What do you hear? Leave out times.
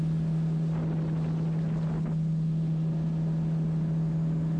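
Jet boat engine running steadily at a constant cruising speed, its pitch holding even, with wind buffeting the microphone and water rushing along the hull.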